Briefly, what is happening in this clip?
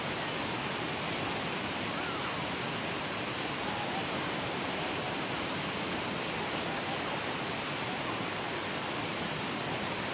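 Waterfall: turbulent water rushing and churning in a steady, even roar, with no breaks or separate splashes.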